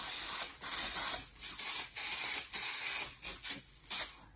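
Aerosol can of fixative spray hissing in a series of bursts of varying length, dying away shortly before the end.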